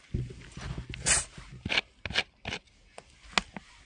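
Plastic soda bottle of foaming cola and toothpaste handled and its screw cap twisted off: a run of sharp crackles and clicks, the loudest a short noisy burst about a second in.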